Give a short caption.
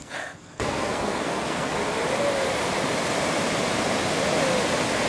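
Ocean surf washing up on a sandy beach.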